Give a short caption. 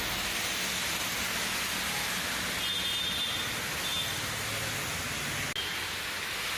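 Steady hiss of heavy rain mixed with road traffic: engines running and tyres swishing on the wet road.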